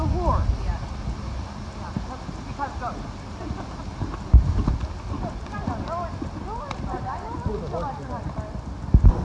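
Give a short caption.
Hoofbeats of a horse trotting on arena sand, with indistinct voices in the background.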